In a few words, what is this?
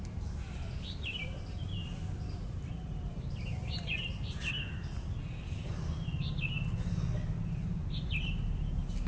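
bird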